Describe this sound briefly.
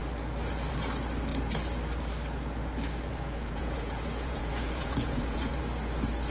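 Wet squelching and crackling of a sponge being squeezed in gloved hands and pressed into thick detergent paste in a stainless-steel sink, with scattered sharp squishes. A steady low hum runs underneath.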